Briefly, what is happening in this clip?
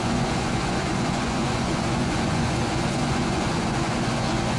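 Carrier air conditioner's outdoor unit running in cooling mode: a steady hum of the compressor and condenser fan.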